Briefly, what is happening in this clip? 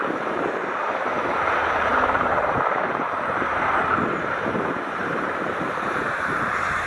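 Helicopter turbine and rotor noise. A steady low hum comes first.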